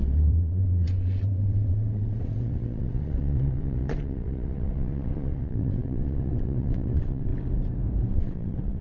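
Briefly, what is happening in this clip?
Chevrolet Tahoe heard from inside the cabin while being driven: steady engine and road rumble.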